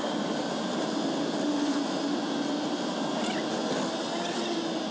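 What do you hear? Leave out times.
Steady drone of a vehicle's engine and tyres heard from inside the cabin while driving through a road tunnel, with a hum that drifts slightly in pitch and a few faint clicks.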